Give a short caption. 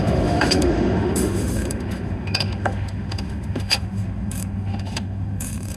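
Open-end wrench clicking and clinking against brass hose fittings as new transmission splitter air lines are tightened, over a steady low hum.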